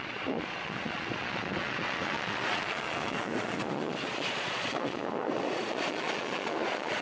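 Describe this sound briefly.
Boeing 777 airliner passing close on final approach.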